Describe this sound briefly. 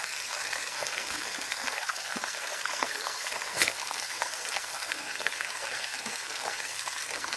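Small pond fountain throwing jets of water that splash steadily onto the pond surface, an even splashing hiss.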